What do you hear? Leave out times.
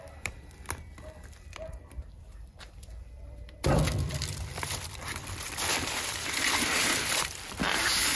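Aluminium foil crinkling and tearing in long, loud stretches as a foil-wrapped roast is unwrapped.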